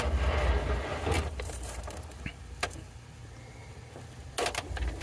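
Handling noise as an opened oscilloscope is turned around on a workbench: a few scattered knocks and clicks with a low rumble, the loudest click near the end.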